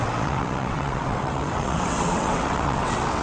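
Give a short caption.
Demolition excavator working, its engine and hydraulics running steadily.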